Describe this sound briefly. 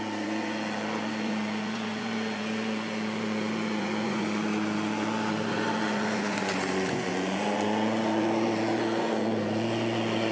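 Ozito 1400W electric lawn mower's motor and blade running steadily with an even hum.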